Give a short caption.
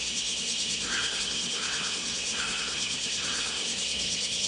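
Cicadas buzzing steadily in a dense, finely pulsing drone.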